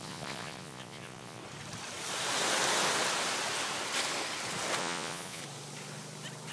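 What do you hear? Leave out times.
Gentle surf washing up onto a beach.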